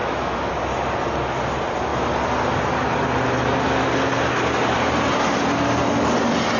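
Jet engines of a four-engine Boeing 747 landing on a wet runway, a steady rushing noise with a low hum that grows louder from about halfway through as the aircraft comes closer.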